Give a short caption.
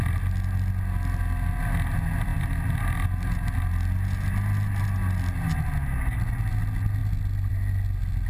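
ATV engine running under way on a dirt track, its pitch rising and falling with the throttle.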